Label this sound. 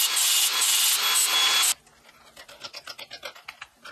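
angle grinder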